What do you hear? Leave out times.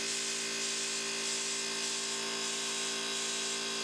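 Hopper spray gun blasting texture paint with a steady, loud hiss of compressed air at about 90 psi, over the continuous hum of a small 25-litre electric air compressor running.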